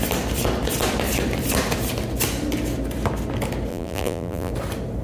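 Tarot deck being shuffled by hand: a quick run of card clicks and flicks, dense at first, thinning out and stopping about four and a half seconds in.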